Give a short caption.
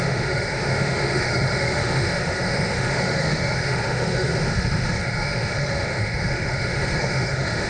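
Motorcycle engine running steadily at cruising speed.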